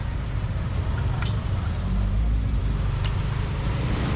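Roadside street-food ambience: a steady rumbling roar of traffic, with a motor vehicle passing about two seconds in and a couple of sharp clicks.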